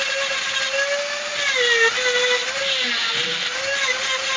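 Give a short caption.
Dremel rotary tool on a flex shaft running with a high steady whine, a diamond burr grinding wet stone. For most of the time the pitch wavers and dips as the burr is pressed into the rock.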